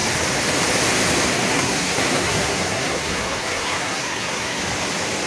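Steady, even rushing noise with no distinct events, of the kind made by wind, distant surf or running water.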